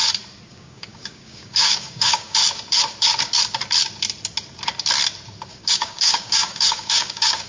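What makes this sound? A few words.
ratchet wrench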